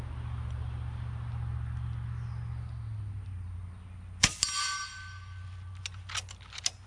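An FX Impact PCP air rifle fires once with a sharp crack about four and a half seconds in. At once a steel plate target rings out with a clear metallic tone that dies away over about a second as the pellet strikes it. A few lighter metallic clicks follow, and a low steady rumble is heard in the first half.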